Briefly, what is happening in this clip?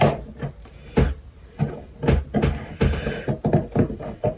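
Hands handling and opening packaging.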